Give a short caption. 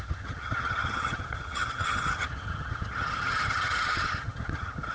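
Wind buffeting a skier's action-camera microphone.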